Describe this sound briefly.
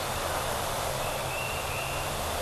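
A steady low engine drone.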